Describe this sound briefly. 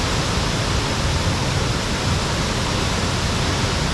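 Waterfall and rushing white water in a rocky gorge: a loud, steady rush of water.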